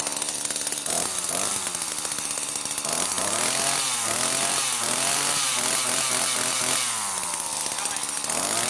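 Echo 28cc two-stroke chainsaw engine idling, then revved again and again with the throttle from about three seconds in. It drops back to idle for a moment before revving again near the end, running light and smooth.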